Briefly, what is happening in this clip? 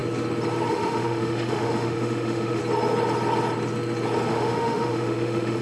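Atlas 618 metal lathe running steadily, with a hum of steady tones from its drive.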